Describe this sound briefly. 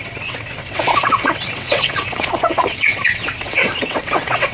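A flock of backyard chickens, hens and a rooster, clucking with many short scattered calls while they forage and peck.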